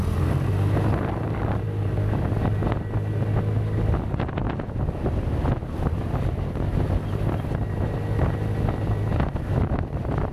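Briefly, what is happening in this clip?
Kymco Xtown 300i maxi scooter's single-cylinder engine running steadily under load on a steep uphill ride, with wind rushing and buffeting over the microphone.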